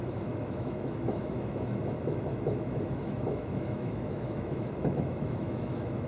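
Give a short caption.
Dry-erase marker writing on a whiteboard: a run of short scratchy strokes as words and a formula are written, over a steady background hum.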